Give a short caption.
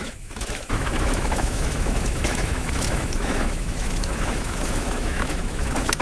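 YT Jeffsy 29 full-suspension mountain bike riding fast down a dirt singletrack: tyres on dirt, wind rushing over the camera microphone, and frequent knocks and rattles from the bike over bumps.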